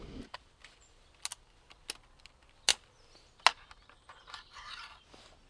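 Sharp clicks and small knocks of a video camera and its tripod and microphone mounts being handled and set up, about five distinct clicks spaced irregularly, with a brief rustle about four and a half seconds in.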